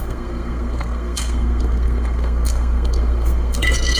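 Close-up chewing of a mouthful of spaghetti with meat sauce, with faint wet mouth clicks. About four seconds in, a metal fork scrapes and clinks on the ceramic plate, twice, as more noodles are gathered.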